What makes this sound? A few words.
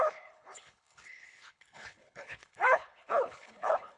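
dog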